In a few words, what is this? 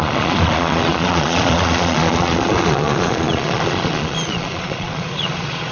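engine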